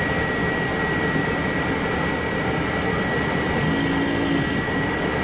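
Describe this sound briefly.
Steady loud whooshing hum of running fans and motors in an ambulance's patient compartment, with a thin steady high-pitched whine.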